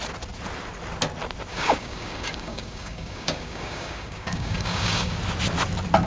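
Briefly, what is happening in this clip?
Wood fire crackling in a small stainless-steel camp wood stove: irregular sharp pops over a steady low rumble.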